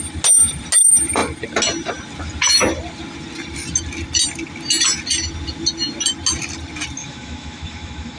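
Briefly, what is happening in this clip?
Steel hand tools, a combination wrench and locking pliers, clinking against a steel diesel injector while its solenoid is worked loose.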